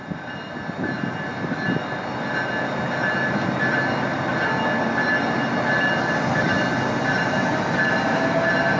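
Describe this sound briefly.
NJ Transit Raritan Valley Line train of multilevel passenger cars pulling out of the station.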